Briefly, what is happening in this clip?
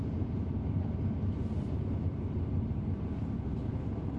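On board a NABI 40-foot transit bus, its rear-mounted Cummins ISL9 diesel engine runs with a steady low rumble, heard from the back seats, with the radiator fan running.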